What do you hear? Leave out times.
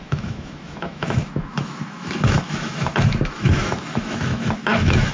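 Hand-cranked apple peeler-corer-slicer being turned, its blade scraping the peel off an apple as the threaded shaft advances, with irregular clicks from the mechanism.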